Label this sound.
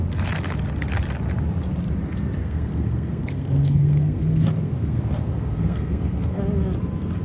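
chewing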